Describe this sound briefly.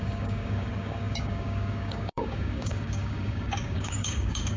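Glass beakers clinking lightly as dry glucose and yeast are poured from one beaker into another, with many small clicks, over a steady low hum.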